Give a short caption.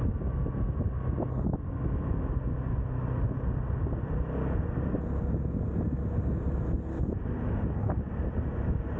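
Vespa scooter engine running steadily under way, with road noise and wind on the microphone and a few scattered clicks.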